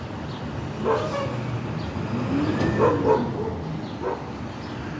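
A dog barks several times in short, sharp calls over the steady low rumble of a garbage truck's engine.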